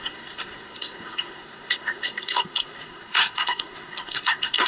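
Computer keyboard being typed on: irregular runs of key clicks, the loudest and busiest stretch about three seconds in.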